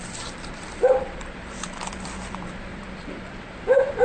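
Foil coffee sachet crinkling and a metal tablespoon scooping ground coffee from it, with faint clicks and crackles. A dog barks in the background: one short bark about a second in, then two more close together near the end, the loudest sounds.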